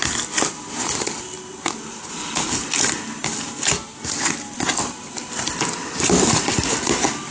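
Jiggly slime being poked and pressed by fingers in a plastic tub: irregular small clicks and pops, several a second.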